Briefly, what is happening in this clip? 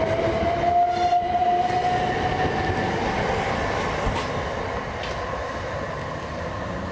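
Southeastern Class 375 Electrostar electric multiple unit pulling away from the platform. Its traction motors give a whine that climbs steadily in pitch as it gathers speed, over a steady high tone and the rumble of wheels on rail. It grows loud as the carriages pass.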